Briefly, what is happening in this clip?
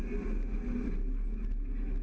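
Steady running of farm machinery, a John Deere combine unloading grain into a moving grain cart alongside it: engine drone and low rumble, with the hiss of grain pouring from the unloading auger.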